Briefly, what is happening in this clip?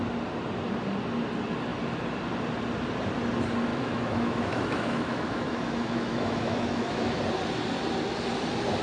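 Shinkansen N700A train pulling out past the platform, gathering speed.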